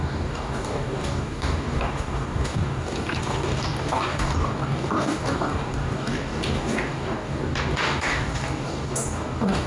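Eating sounds at a hotpot meal: scattered light clicks of chopsticks against bowls and a few wet slurps and sips, over a steady low hum.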